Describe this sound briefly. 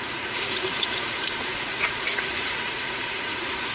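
Onions and minced garlic sizzling steadily in hot oil in an Instant Pot on its sauté setting, with a few brief clinks and scrapes of a utensil stirring them.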